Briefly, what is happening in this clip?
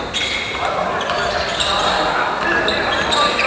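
Basketball game play in a gym hall: the ball bouncing on the court and players' voices calling out, echoing in the large room.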